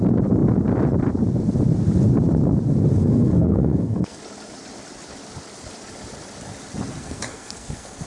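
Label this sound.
wind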